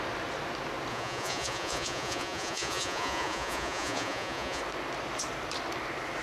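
Sharp, scattered taps of a tennis ball and racket on a hard court between points, the loudest about two and a half seconds in, over a steady outdoor hiss.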